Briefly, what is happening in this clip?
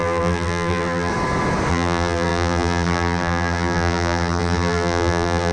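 1987 Kawasaki X2 stand-up jet ski's two-stroke twin engine running steadily under way, its pitch holding with a few small shifts, mixed with the rush of water and wind on the microphone.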